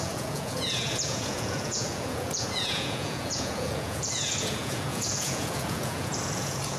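A bird calling again and again: short high chirps, several sliding down in pitch, about once a second, over a steady outdoor background hiss.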